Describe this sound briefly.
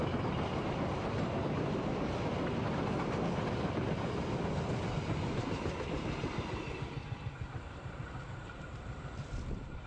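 Commuter Line Bandung Raya local train's passenger coaches passing close by, their wheels running over the rails in a loud, rumbling clatter.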